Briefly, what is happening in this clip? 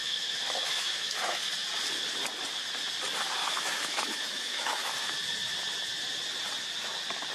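Steady high-pitched drone of insects, unchanging throughout, with a few brief faint voice-like calls.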